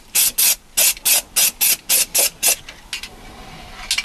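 Aerosol paint can spraying in about a dozen short bursts, roughly four a second, stopping about two and a half seconds in. A longer spray follows near the end.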